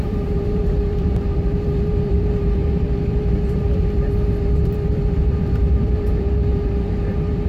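Airbus A320 jet engines at low taxi power, heard inside the cabin: a steady hum with a constant tone over a low rumble as the airliner rolls slowly onto the runway.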